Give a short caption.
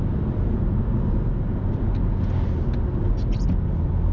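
Cabin sound of a 2007 Audi A3 Sportback 1.6 FSI on the move: the four-cylinder petrol engine running steadily under way, with a constant drone of tyre and road noise.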